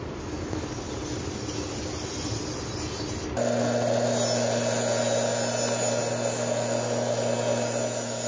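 Master Kuo GL-500 tuna knife's long blade rubbing along a Chosera 2K whetstone with an even gritty scrape. About three and a half seconds in it switches abruptly to a bench buffer's motor running with a steady hum, the blade held against its stitched cotton buffing wheel for the final polish.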